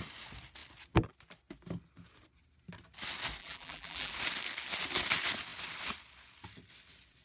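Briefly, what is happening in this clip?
Cardboard shipping box and its packing being unpacked by hand: scrapes, rustles and knocks of cardboard and plastic wrapping.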